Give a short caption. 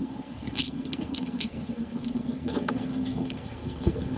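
Plastic zip ties being threaded and pulled tight around a milk crate, a string of small irregular clicks and rattles over a faint steady low hum.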